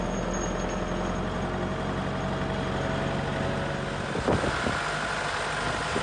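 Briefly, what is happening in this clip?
Compact tractor's diesel engine running close by, steady for most of the time.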